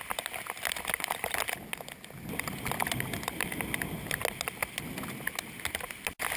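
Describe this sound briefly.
Rain in a thunderstorm.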